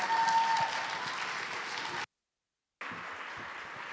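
Audience applauding, with a held tone over the clapping that fades out about a second in. The sound cuts out completely for under a second about two seconds in, then the applause carries on a little quieter.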